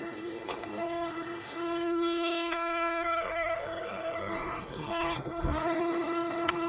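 Table-mounted router running at full speed with a steady high whine. Through the middle, a tongue-cutter bit cuts a trial tongue as a board is pushed along the fence.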